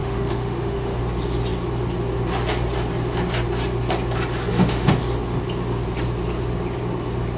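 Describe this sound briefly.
Someone eating fast food: scattered short rustles and clicks from handling a paper fry carton, over a steady low hum.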